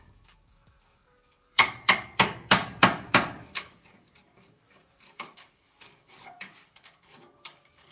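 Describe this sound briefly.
Steel hammer striking a punch held against the front suspension of a 1962 Lincoln Continental, knocking the spindle loose from the control arms.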